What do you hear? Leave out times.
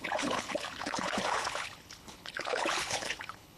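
Feet splashing and sloshing through shallow stream water in several bursts.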